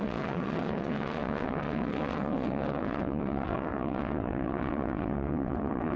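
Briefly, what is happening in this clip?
Swiss F/A-18 Hornet's twin jet engines in afterburner, loud and steady as the fighter pulls up and climbs away.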